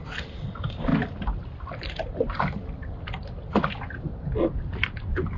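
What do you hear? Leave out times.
Small waves slapping and sloshing against the hull of a drifting Sea-Doo Fish Pro personal watercraft, in irregular splashes, over a steady low rumble of wind on the microphone.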